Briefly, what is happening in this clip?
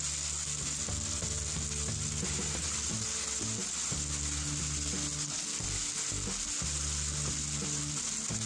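Soaked soya chunks shallow-frying in a little hot oil in a non-stick kadai: a steady, bright sizzle with oil spattering.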